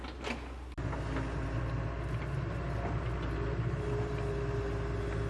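Doosan DX140W wheeled excavator's diesel engine running under load as the boom and bucket work. There is a brief squeal just under half a second in; the engine sound then cuts and comes back louder, and a steady whine joins it for a second or so in the middle.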